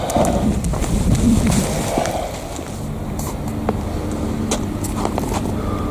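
Footsteps on a tarmac path with scattered light clicks and scuffs. From about halfway a faint steady hum comes in underneath.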